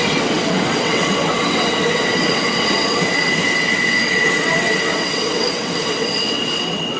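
New York City subway car running, heard from inside the car: a steady rush of wheel and track noise with the steel wheels squealing on the rails in several high, held tones.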